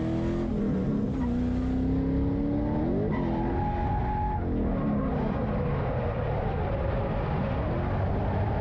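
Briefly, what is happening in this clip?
A drift car's engine, heard from inside the cabin, revving up and dropping back over and over while its tires squeal steadily through long slides.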